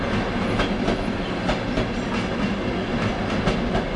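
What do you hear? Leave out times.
Passenger coaches of a departing train rolling past, their wheels clattering and knocking over rail joints and points.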